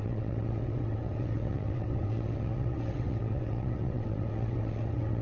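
Steady low mechanical hum with a faint even hiss, unchanging throughout.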